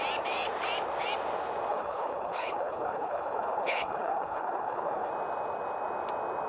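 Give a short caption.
Small songbirds calling.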